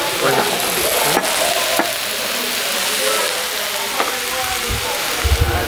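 Chicken and beef fajitas sizzling on a hot iron skillet, a steady hiss, with two sharp clicks about one and a half and two seconds in.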